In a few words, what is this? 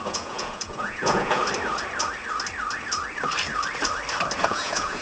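car alarm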